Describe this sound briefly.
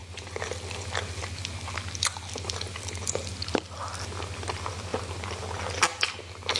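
Close-miked chewing and crunching of rice with crispy fried bits eaten by hand, full of sharp crackles and wet mouth clicks.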